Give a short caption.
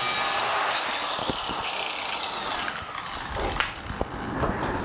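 DeWalt angle grinder with a 40-grit zirconia flap disc grinding steel.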